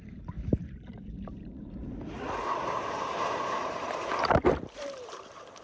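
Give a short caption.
Muffled sloshing and gurgling of seawater around a camera at or under the sea surface, with a steady low rumble.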